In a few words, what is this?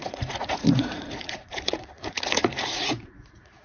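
packaging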